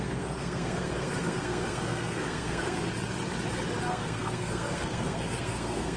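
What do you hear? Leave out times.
Car engines idling and rolling by, with voices in the background, across several short cuts.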